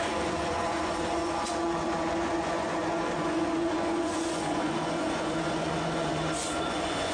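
Ferromex diesel-electric freight locomotives passing at close range: a loud, steady engine drone with several held tones. Two short hisses come through, about one and a half and six and a half seconds in.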